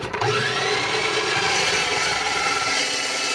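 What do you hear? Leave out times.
Metal-cutting chop saw spinning up and cutting through schedule 40 steel pipe with a loud, steady grinding screech.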